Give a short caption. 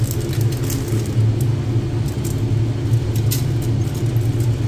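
Clear plastic bag crinkling in short crackles as a plastic model-kit sprue is pulled out and handled, over a steady low hum.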